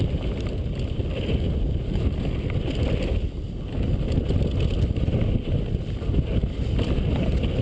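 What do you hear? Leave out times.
Wind buffeting the microphone of a helmet camera on a downhill mountain bike at speed. Underneath are the rumble of the tyres on a dry dirt trail and occasional sharp knocks from the bike.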